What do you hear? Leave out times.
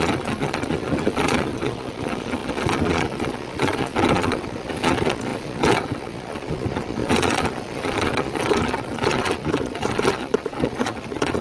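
Ongoing rattle and rush of a bicycle being ridden, with many small knocks and clicks over a steady rushing noise.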